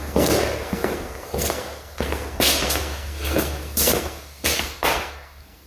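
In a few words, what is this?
footsteps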